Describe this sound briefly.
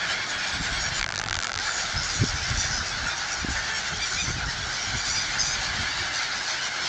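A large flock of gulls calling all at once, a dense, unbroken chorus of many overlapping cries, with a low rumble beneath.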